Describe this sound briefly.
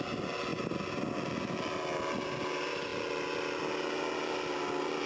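Paramotor engine and propeller running at high power during the takeoff run and climb.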